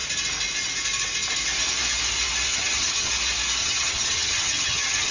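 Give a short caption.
Automatic nail-sorting machine running steadily: a dense metallic rattle of nails in the vibratory bowl feeder and on the rotary inspection disc, over a low hum that cuts out a few times.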